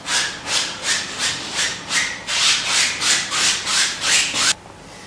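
Brisk back-and-forth rubbing strokes of a painting tool working oil paint, about three a second, stopping suddenly about a second before the end.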